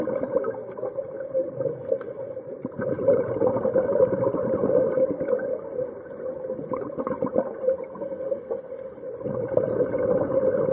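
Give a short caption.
A scuba diver breathing through a regulator underwater.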